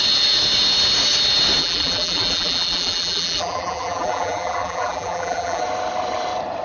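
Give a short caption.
Bench disc sander running with a steady motor whine while the edge of a plywood disc is held against the sanding disc.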